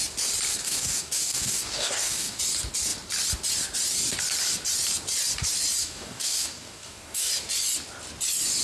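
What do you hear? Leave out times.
Masking tape being peeled off freshly painted car body panels, a loud run of irregular crackling rips with a few short pauses and light knocks.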